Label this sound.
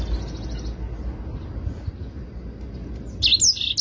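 canary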